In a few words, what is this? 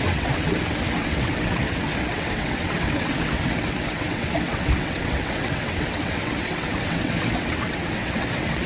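river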